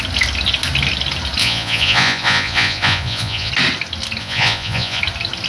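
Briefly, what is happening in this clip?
A knife chops onion on a board, making sharp knocks.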